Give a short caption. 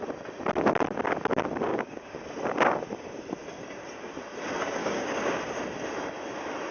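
Iowa Interstate freight train's cars, tank cars among them, rolling steadily past with wheels clicking over the rail joints.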